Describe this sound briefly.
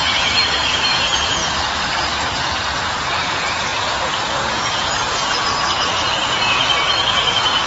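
Shallow river rippling over stones, a steady rush of water, with small birds singing over it: a short trilling phrase repeated several times, plus higher chirps.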